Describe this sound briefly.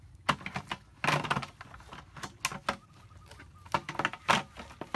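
Irregular knocks, taps and rattles of plastic as PVC pipe fittings, a corrugated plastic hose and a plastic container are handled and pushed together. They come in clusters with short pauses between them.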